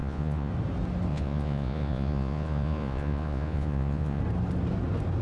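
Steady low rumble of idling car engines and street traffic with a constant hum, faint voices far off in the background.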